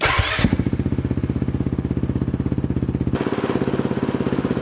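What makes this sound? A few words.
motorcycle engine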